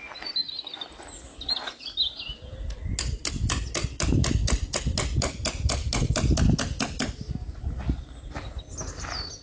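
A tent peg being hammered into firm ground: a quick, even run of about twenty hammer strikes, some five a second, lasting about four seconds. Birds chirp before and after the hammering.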